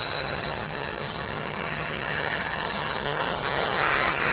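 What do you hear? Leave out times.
Jet aircraft engines running with a steady roar and a high whine.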